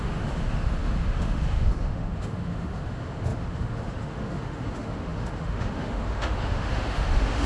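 Steady low rumble of passing street traffic, with no clear single vehicle standing out.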